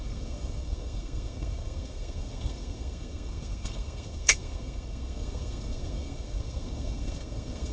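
Steady low rumble with a single sharp click a little under four and a half seconds in.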